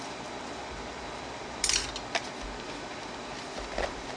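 A cardboard box handled on a stone countertop: one brief scraping rustle about one and a half seconds in and a smaller one just after, over a steady background hiss.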